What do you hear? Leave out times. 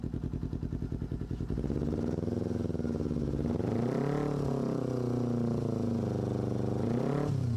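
Kawasaki Ninja 250 parallel-twin engine running through a Leovince aftermarket slip-on muffler.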